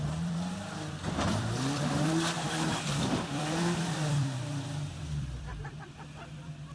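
Toyota Tacoma's 3RZ 2.7-litre four-cylinder engine revving up and down several times under load as the truck crawls up a rock ledge. A burst of tyres scrabbling on rock comes about one and a half to three and a half seconds in, and the engine settles to a lower, quieter run near the end.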